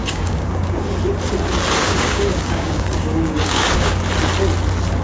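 Plastic wrapping of a large bale rustling as it is lifted and handled, with two louder rustles about midway, over a low steady rumble.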